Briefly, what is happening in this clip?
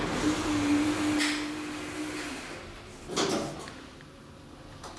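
Elevator door operator running with a steady hum.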